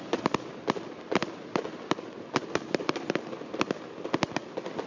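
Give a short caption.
Aerial fireworks bursting.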